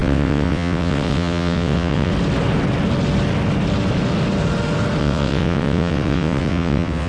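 Triumph Street Triple's three-cylinder engine held at high revs under full throttle as the bike accelerates past 200 km/h, with a steady rush of wind over the microphone.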